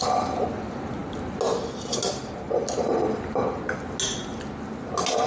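Tableware clinking: a series of irregular sharp clinks and taps on a plate during a meal, coming closer together near the end.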